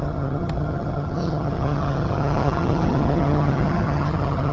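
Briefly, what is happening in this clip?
Bajaj Pulsar 220F's single-cylinder engine idling steadily with the emission-test probe in its exhaust, during a pollution (PUC) test.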